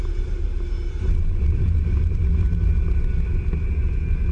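Cessna 150's engine and propeller running at low power during the landing rollout, heard inside the cabin as a steady low rumble that grows slightly louder about one and a half seconds in.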